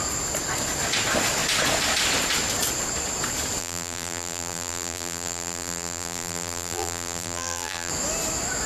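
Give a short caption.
Steady high-pitched insect drone.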